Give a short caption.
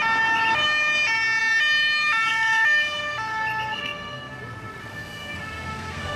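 Several French two-tone police sirens sounding at once, each alternating between a high and a low note, out of step with one another, over street traffic. A steady high tone runs under them.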